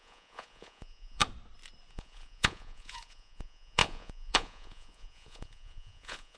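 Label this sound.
knife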